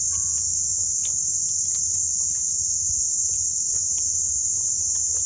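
A loud, steady, high-pitched drone of insects calling. A few faint clicks sound here and there.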